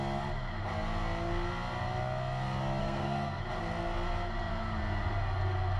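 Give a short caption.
Porsche 911 RSR's air-cooled flat-six racing engine, heard from inside the cabin at full race pace. The pitch climbs as it pulls through the gears and drops at each gear change or lift.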